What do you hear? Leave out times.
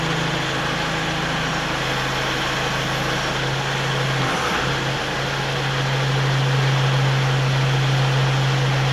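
Kubota L4701 tractor's diesel engine running while working the front loader, its note stepping up and down as the bucket is raised, tipped to dump a load of corn ears and lowered.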